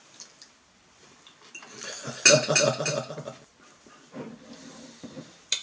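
A metal fork scraping and clinking against a ceramic plate, loudest for about a second in the middle. Near the end comes one sharp clink as the fork is set down on the plate.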